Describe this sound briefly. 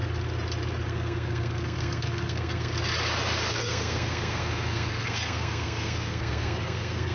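Heavy construction machine's engine running steadily.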